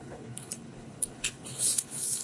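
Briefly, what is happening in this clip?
Pages of a paperback book being leafed through by hand: scattered papery rustles and soft flicks, over a faint steady low hum.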